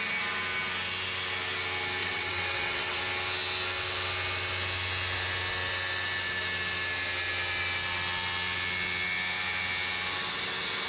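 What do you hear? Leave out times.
DeWalt circular saw running at speed with a steady whine, its blade making a slow crosscut through a wooden board.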